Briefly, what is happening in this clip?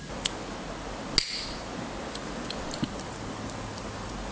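Small metal clicks and taps as a diecast toy car's chassis and wheels are handled with needle-nose pliers, over a faint rustle of handling.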